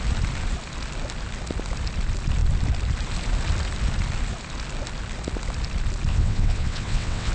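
Steady outdoor rain hissing, with scattered drops ticking close by. Low gusts of wind rumble and swell twice, about three seconds in and again about six and a half seconds in.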